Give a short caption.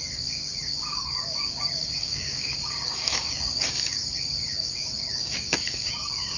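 Steady insect chorus of crickets or cicadas, a high buzzing held at several pitches.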